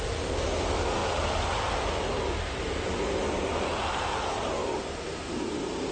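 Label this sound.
choir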